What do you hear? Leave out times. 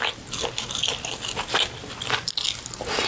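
Close-miked eating sounds: wet chewing and biting into pieces of spicy braised chicken, a run of irregular mouth clicks and smacks.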